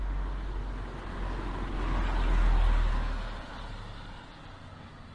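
A motor vehicle passing on a wet street: a deep engine rumble and tyre hiss swell to a peak about halfway through, then fade away, over the hiss of rain.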